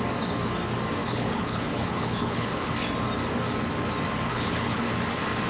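Small electric motor of an HO scale diesel model locomotive running, a steady faint buzzing whine as it climbs the grade of the helix on track power.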